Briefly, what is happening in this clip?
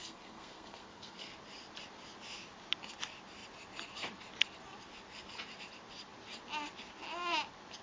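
Baby babbling.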